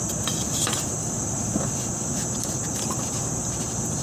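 A few faint clicks from the plastic transmission speed sensor being handled at its bore in the transmission case, over a steady high-pitched hiss.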